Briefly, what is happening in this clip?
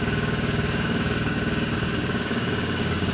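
Modified Honda GX200 single-cylinder engine on a newly fitted Tillotson TCT carburetor, running steadily after tuning.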